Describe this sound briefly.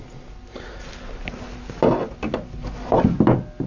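Scattered light knocks and clicks of wood and metal from a wooden box sash window being handled as the pins holding its sash cords are pulled out, about eight short taps in all.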